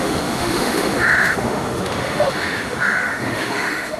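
Crows cawing: about four short, harsh calls from about a second in, over a steady outdoor ambience hiss.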